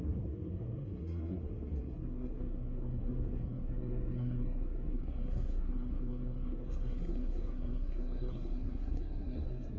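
Steady low rumble of road and engine noise heard from inside a moving vehicle's cabin.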